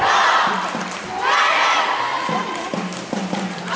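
A cheerleading squad shouting a cheer in unison: two long shouts in the first half, then a few sharp knocks before the next shout begins at the end.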